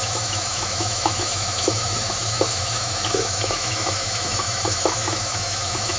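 A sink tap running steadily, with a steady low hum under it and a few faint scattered clicks.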